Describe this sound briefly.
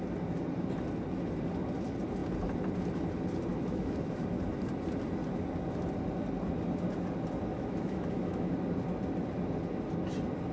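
Cabin noise inside a Boeing 737-800 rolling on the ground: a steady, loud rumble of its CFM56 jet engines and the undercarriage, with a few light knocks from the wheels.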